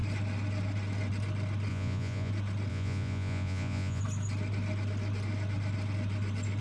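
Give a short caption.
1953 Boxford metal lathe running with a steady motor hum while a quarter-inch drill is fed in to open out a hole in a steel bar held in the four-jaw chuck.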